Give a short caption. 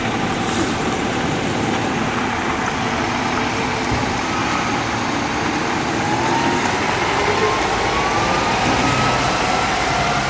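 Fire engine and street traffic running steadily.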